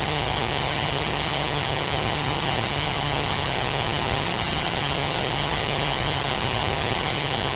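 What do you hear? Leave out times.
Steady cabin noise in an Airbus A320 cockpit in flight: an even rush of airflow and ventilation over a deep low hum, unchanging throughout.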